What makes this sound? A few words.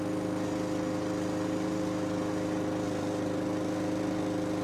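lawnmower engine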